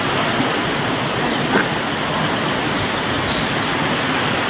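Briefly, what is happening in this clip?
Steady rush of running water from a stream in a stone-walled channel, an even hiss with no rhythm.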